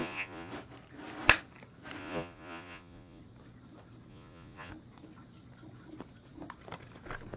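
A plastic baby pacifier being handled and mouthed by cats: soft clicks and rustles with one sharp click about a second in, then only a few faint ticks.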